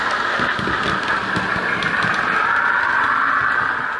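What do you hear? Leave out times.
Bachmann Class 101 diesel multiple unit model's DCC sound file, played through a small flat sugarcube speaker.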